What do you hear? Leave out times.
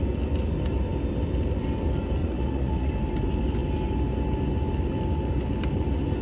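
Jet airliner cabin noise during the climb: a loud, steady rumble from the turbofan engines and airflow, with a high engine whine that slowly drops a little in pitch.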